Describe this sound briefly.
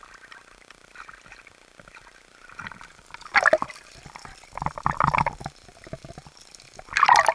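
Water sloshing and dripping against an underwater camera housing.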